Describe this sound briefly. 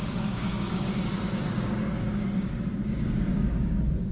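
In-cabin sound of a Suzuki Ignis's 1.2-litre four-cylinder petrol engine and road rumble while driving, the engine note rising as the car picks up speed.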